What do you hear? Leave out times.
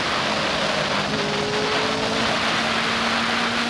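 Yamaha FZ6N motorcycle's 600 cc inline-four engine with an aftermarket Leo Vince exhaust, heard onboard under heavy wind rush. It runs at high, steady revs.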